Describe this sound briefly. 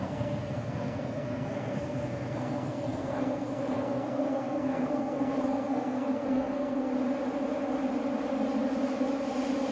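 Running noise inside a Toei Oedo Line 12-000 series linear-motor subway car in motion, with its Mitsubishi Line-Delia ceiling line-flow fan running: a steady rumble and hum.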